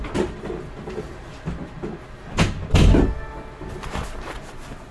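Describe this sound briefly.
Scattered knocks and rustling as a person moves back to the desk.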